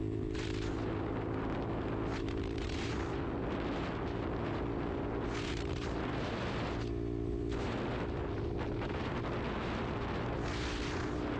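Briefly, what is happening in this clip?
Lexmoto LXR 125's single-cylinder 125cc four-stroke engine running steadily at road speed, its pitch holding nearly level. Wind buffets the microphone in repeated gusts over it.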